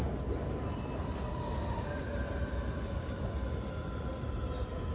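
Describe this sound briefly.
Cabin noise of a Beijing Subway Line 15 DKZ31 metro train under way: a steady low rumble of wheels on rail, with the traction motors' whine gliding slowly down in pitch as the train slows for the next station.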